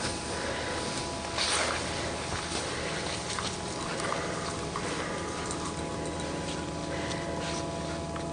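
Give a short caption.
Briards moving through deep snow and spruce underbrush.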